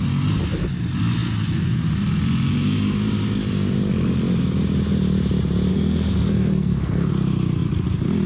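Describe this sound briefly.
Several single-cylinder four-stroke dirt bike and quad engines running. One keeps a steady idle close by, while others rev up and down as they ride around.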